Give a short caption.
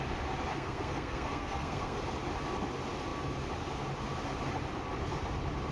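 Seibu 6000 series electric train running at speed, heard from inside the car.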